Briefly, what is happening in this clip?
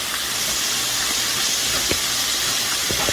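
Flour-coated fish frying in a pan of hot oil: a steady sizzle with a few scattered pops.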